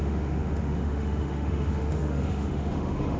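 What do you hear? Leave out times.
Car driving, heard from inside the cabin: a steady low drone of engine and tyre noise.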